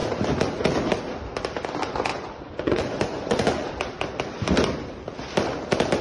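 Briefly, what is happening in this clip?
Many aerial fireworks going off at once, bursting overhead and further off. It makes a near-continuous, irregular barrage of bangs and crackles with no real pause.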